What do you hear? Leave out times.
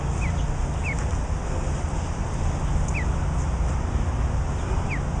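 Goslings peeping: several short, high peeps, each falling in pitch and coming at irregular intervals, over a steady low rumble.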